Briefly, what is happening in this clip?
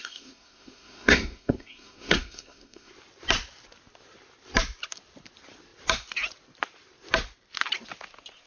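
Chopping with a blade on wood.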